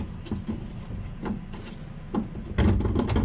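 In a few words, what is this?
screwdriver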